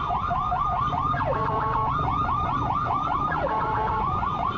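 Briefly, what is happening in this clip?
Emergency sirens, loud and continuous: a fast warbling yelp runs throughout.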